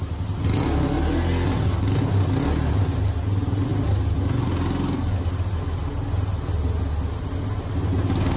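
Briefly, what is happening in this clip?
Yamaha TT-R230's air-cooled single-cylinder four-stroke engine running under load on a roller dynamometer during a power test.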